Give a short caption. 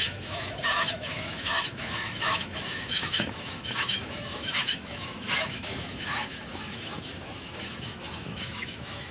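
Rhythmic squirts of milk hitting a steel bucket as a cow is milked by hand, one short hiss after another at an even pace.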